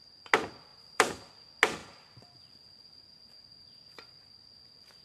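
Three hard blows of a hand tool on the wooden ladder frame, about two-thirds of a second apart, each with a short ringing tail, followed later by a faint single knock. A steady high-pitched insect drone runs underneath.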